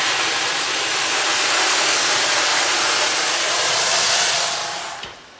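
Water poured into two preheated cast-iron pans in a hot oven, flashing to steam with a loud, steady hiss that dies away about four and a half seconds in. This is steam being made for baking rye bread, which likes a lot of steam.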